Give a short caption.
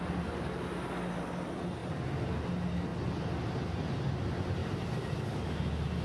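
Amtrak Pacific Surfliner passenger train with double-deck cars pulling out.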